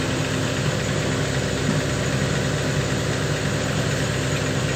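A steady low machine hum with an even hiss over it, and one faint click about two seconds in.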